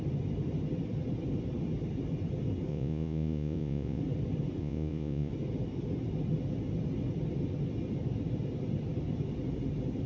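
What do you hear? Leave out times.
Steady low rumble of an airliner in flight heard inside the passenger cabin: the constant drone of engines and airflow, with no change in pitch or level.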